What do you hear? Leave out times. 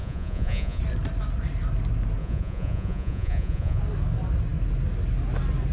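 Motorsport paddock ambience.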